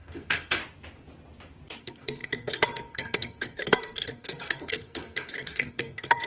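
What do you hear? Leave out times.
A fork whisking raw eggs in a glazed ceramic bowl: rapid clinking strokes of the fork against the bowl in two long bouts.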